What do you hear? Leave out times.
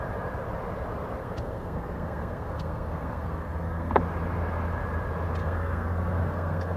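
Steady, distant rumble of aircraft engines, heard as outdoor airport ambience.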